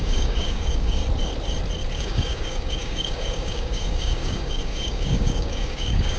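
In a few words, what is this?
bicycle chain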